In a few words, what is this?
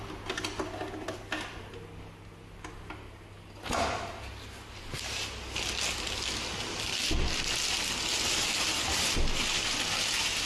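washing machine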